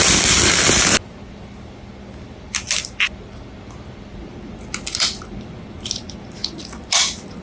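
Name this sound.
sizzling food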